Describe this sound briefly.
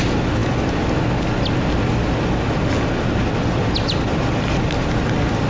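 Ducklings peeping: a handful of short, high peeps, a few coming in quick pairs, over a steady background hiss.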